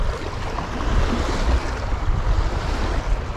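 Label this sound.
wind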